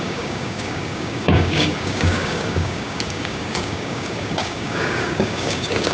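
Mostly quiet, with a few faint clicks and light knocks of a silicone spatula and glass bowl as chocolate truffle cream is scooped out and dropped onto a sponge cake sheet; the sharpest knock comes about one and a half seconds in.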